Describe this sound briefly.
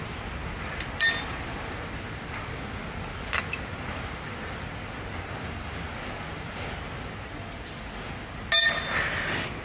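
Scattered light metallic clinks and taps as a worn big-end bearing shell and the crankshaft of a Petter PAZ1 diesel are handled on a concrete floor.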